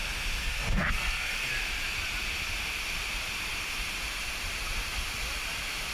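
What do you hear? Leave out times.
Heavy waterfall in flood, with muddy water pouring and rushing as a steady, even roar.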